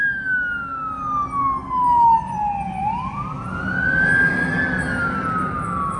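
Emergency vehicle siren on a slow wail. It falls slowly, rises again about three seconds in, then falls once more.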